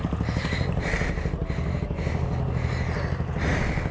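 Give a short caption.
Motorcycle engine running at a steady idle.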